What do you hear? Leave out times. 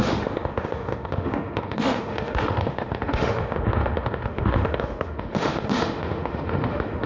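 Aerial fireworks display.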